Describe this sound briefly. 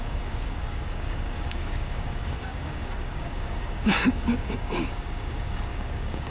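A climber's shoes and hands on the rock of a boulder.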